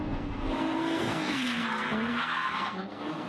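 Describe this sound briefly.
Drift car sliding through a corner, its engine revving hard while the tyres squeal and skid.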